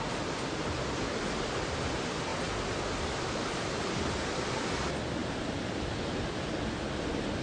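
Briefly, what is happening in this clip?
Waterfall on a mountain stream, water rushing steadily.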